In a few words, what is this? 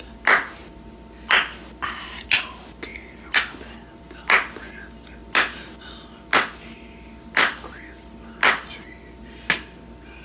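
finger snapping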